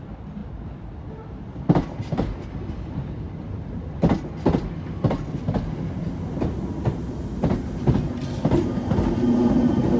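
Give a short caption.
Class 319 electric multiple unit running slowly past at close range, its wheels clacking over rail joints and pointwork, often in pairs.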